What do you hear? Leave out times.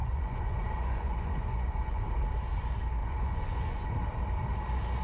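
Wind rumbling on the microphone and tyre noise from a bicycle rolling along a paved bike path.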